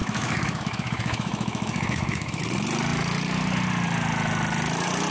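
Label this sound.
lawn tractor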